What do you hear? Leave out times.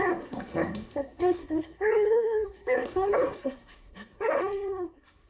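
Husky vocalizing while playing tug-of-war with a rope toy.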